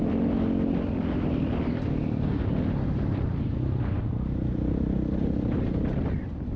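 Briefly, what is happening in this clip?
2012 KTM 500 EXC dirt bike's single-cylinder four-stroke engine running under changing throttle while being ridden on a trail.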